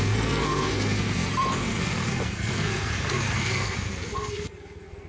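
A two-wheeler's engine running under a dense, steady rumble of road and wind noise. About four and a half seconds in, the sound drops off abruptly to a quieter, duller background.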